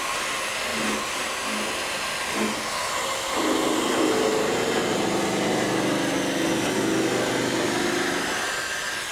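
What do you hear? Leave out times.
Corded handheld rotary tool with a small wire brush wheel running continuously, scrubbing rust off a truck bed rail. Its whine rises and falls in pitch as the brush bears on the metal and eases off.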